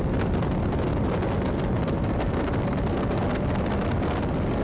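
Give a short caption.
Onboard sound of a VITA-01 race car's 1.5-litre four-cylinder engine under load, its pitch climbing slowly through long pulls and dropping at shifts and braking, under heavy wind and road noise from a wet track.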